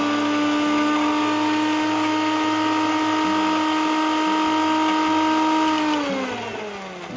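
Electric mixer grinder (mixie) running at full speed with a steady whine, grinding red chillies, ginger and salt. It is switched off about six seconds in and winds down, the whine falling in pitch as it fades.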